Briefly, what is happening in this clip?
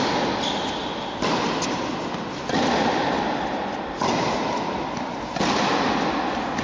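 Tennis ball struck back and forth in a baseline rally.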